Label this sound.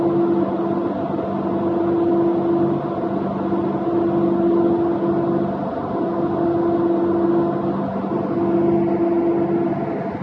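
ship machinery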